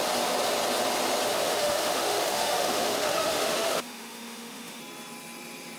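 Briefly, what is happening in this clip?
Dairy filling and packing machinery running.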